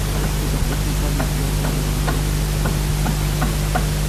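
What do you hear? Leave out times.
About ten faint, irregular knocks of hammering on a building site, over a steady hiss and low hum.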